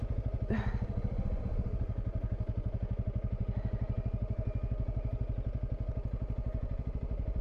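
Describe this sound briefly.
Honda CRF300 Rally's 286 cc single-cylinder engine running at low, steady revs as the motorcycle is ridden slowly over slippery mud.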